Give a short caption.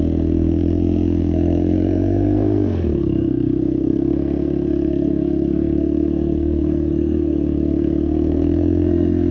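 Yamaha Warrior 350 ATV's single-cylinder four-stroke engine running under load.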